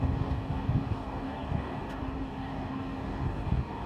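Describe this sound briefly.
Electric wheelchair lift of a Rollx conversion van running as it unfolds from its stowed position, a steady motor hum with irregular low rumbling over it.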